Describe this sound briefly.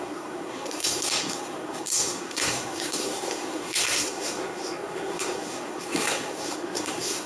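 Hands handling cardstock and small pieces of clear adhesive tape: scattered short rustles and light taps at irregular intervals, over a faint steady hum.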